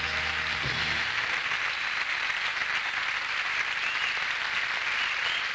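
Studio audience applauding steadily as the live country band's last chord rings out and stops about a second in.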